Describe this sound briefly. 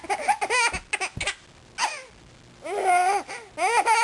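Baby laughing in bursts of giggles.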